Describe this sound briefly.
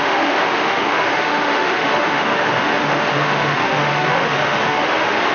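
Madrid Metro Serie 8000 train standing at the platform with its doors open: a steady hum and hiss from its onboard equipment, with a low tone that drops out briefly a few times.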